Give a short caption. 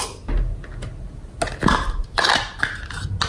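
Glossy slime being handled and dropped into a glass tray: irregular sticky squelches, crackles and smacks, a few of them much louder than the rest.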